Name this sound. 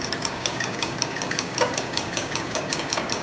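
stirring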